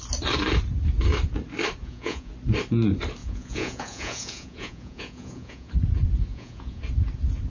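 Crisp crunching as a thin Cheez-It Snap'd cheese cracker is bitten and chewed, a run of sharp crackles that die away after about four and a half seconds.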